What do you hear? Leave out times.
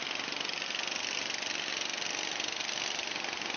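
Engines of several fishing boats running hard under load as they drive through breaking surf, mixed with the rush of the waves.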